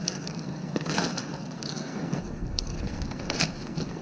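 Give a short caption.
Dry leaves and camo gear rustling and crackling as someone shifts on a leaf-littered forest floor.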